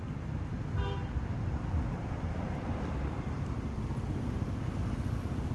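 Steady road traffic rumble, with a short vehicle horn toot about half a second in.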